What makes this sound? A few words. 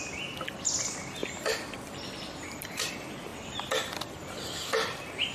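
knocks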